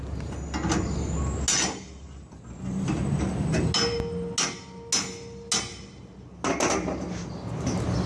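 Steel floor grate struck repeatedly with a long-handled metal tool to knock it loose: about six sharp metallic hits between one and a half and six and a half seconds in, some leaving a short ring.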